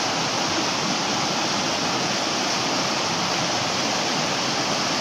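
Stream water running steadily, a constant rushing of water.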